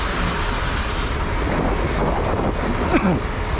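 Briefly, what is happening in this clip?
Wind rushing over the microphone of a moving motorcycle, with engine and road noise underneath.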